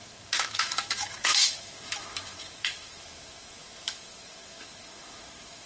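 Hard plastic clicks and knocks as the battery pack is fitted into a LEGO MINDSTORMS Intelligent Hub: a cluster of sharp clicks in the first second and a half, a single click near three seconds, and a fainter click about four seconds in as the hub's centre button is pressed. A faint steady hum runs underneath.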